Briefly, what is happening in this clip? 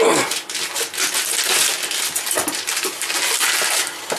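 Scissors snipping the string tied around a plastic-wrapped parcel, with clicks and knocks of the box being handled and crinkling of its plastic mailing wrap.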